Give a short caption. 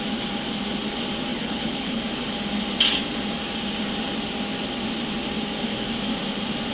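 TIG tacking thin-walled steel tube with an Eastwood TIG200.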